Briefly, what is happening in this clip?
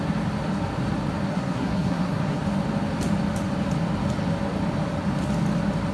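Electric butter churn's motor running steadily with a constant hum, churning to make butter, with a few faint ticks.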